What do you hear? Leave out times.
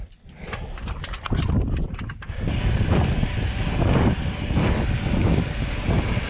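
Wind buffeting a bike-mounted action camera's microphone as a mountain bike rides at speed on a road.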